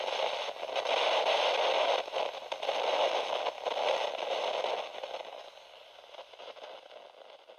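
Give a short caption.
Radio static: a crackling hiss, squeezed into a narrow band like a radio channel, swelling in waves.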